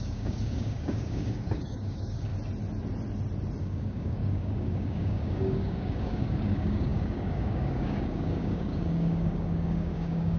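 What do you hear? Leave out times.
Train of flatcars loaded with cable reels rolling past.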